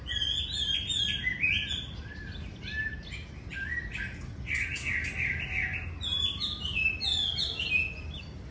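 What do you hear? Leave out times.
Several birds singing together in a morning chorus: quick runs of repeated high chirps from different birds overlapping one another.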